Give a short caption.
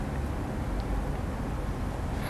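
Steady low background hum with a faint hiss and no distinct events: room noise between the words.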